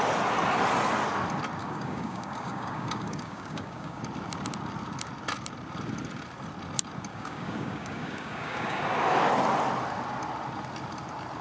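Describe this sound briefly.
Cars passing on a country main road: four passes, each swelling up and fading away over a steady background rush of road noise.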